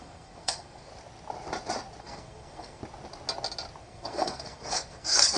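Longsword sparring: a scattered series of sharp clacks and knocks from blades meeting and fighters scuffling as they close and grapple, the loudest cluster near the end.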